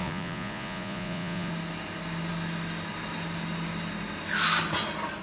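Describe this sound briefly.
FEDA FD-300-2A automatic hydraulic lathe running its automatic cycle: a steady hum from the machine.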